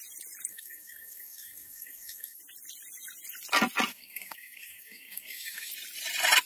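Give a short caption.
Wooden poles being handled and fitted into a frame.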